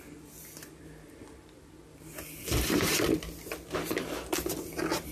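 Sheets of paper handled and slid by hand. From about halfway in there is a rustle and scrape, then several lighter taps and rustles, with a sharp snap right at the end.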